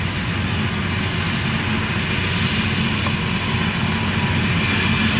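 Yanmar 82V rice combine harvester running steadily as it moves through the crop: a continuous diesel engine and machinery hum that grows slightly louder as it comes closer.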